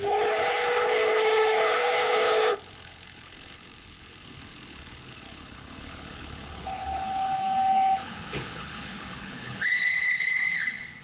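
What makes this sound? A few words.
steam locomotive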